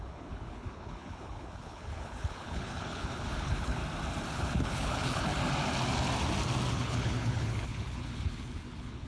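Wind buffeting the microphone in a gusty low rumble. A rushing swell with a low hum in it builds about three seconds in, peaks near the middle and fades away. A single sharp knock comes near the halfway point.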